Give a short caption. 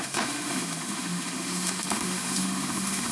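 Scattered light clicks and taps of fingers handling a round mirrored display plate as it is turned by hand, over a faint steady low hum.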